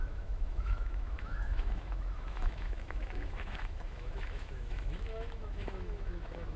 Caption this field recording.
inside the safari park area - a scream of an lemure then some footsteps on the stoney walkway, international sound scapes - topographic field recordings and social ambiences